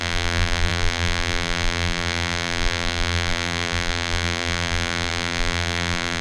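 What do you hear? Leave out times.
Small stream rushing over rocks in a shallow riffle: a steady, even rush of water.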